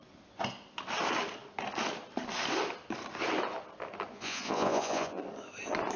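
Rustling and light clicks of small carburettor parts being handled and set down on a sheet of paper, a string of short noisy scrapes with a few sharp taps.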